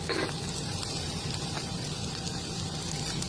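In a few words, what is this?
sizzling steak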